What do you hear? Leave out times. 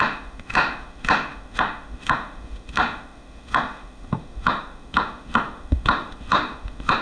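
Kitchen knife slicing button mushrooms on a wooden cutting board.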